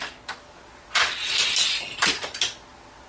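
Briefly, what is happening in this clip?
Die-cast Hot Wheels cars sent one at a time from a plastic starting gate and rattling down the plastic track.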